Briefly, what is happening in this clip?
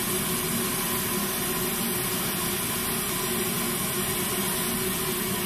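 Cab noise of a steam locomotive under way: a loud, steady running noise with a low hum.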